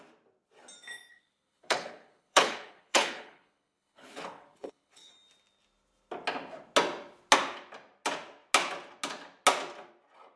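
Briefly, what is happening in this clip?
Repeated hammer blows on the crumpled steel inner wing of a Lada Kalina's front end, knocking it back into shape while a chain puller holds it under tension.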